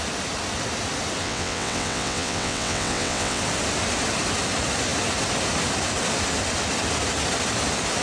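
Small waterfall pouring into a rock pool: a steady rush of falling water that slowly grows louder.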